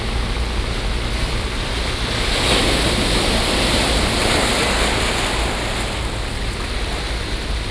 淡水觀海長堤, New Taipei City - River water impact on the river bank
On the banks of the river, There are yachts on the river, River water impact on the river bank